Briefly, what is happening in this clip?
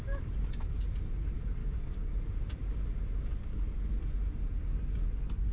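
Steady low road and engine rumble heard inside a vehicle's cab as it drives on a snow-packed road.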